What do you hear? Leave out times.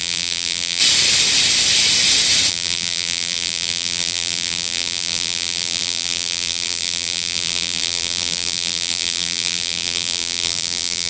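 40 kHz ultrasonic cleaner, driven by a full-wave PWM board, running with its water cavitating: a steady high-pitched hiss. A sheet of heavy kitchen foil held in the bath is being pitted through by the cavitation.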